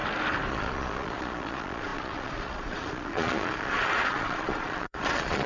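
Steady street and traffic noise, then a sharp bang a little after three seconds in and a cluster of bangs near the end: a car crashing into a road-sign post at a junction.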